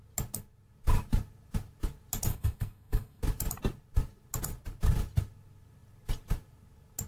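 Computer keyboard keys and mouse buttons clicking in an irregular string of taps, several a second, with short pauses between runs.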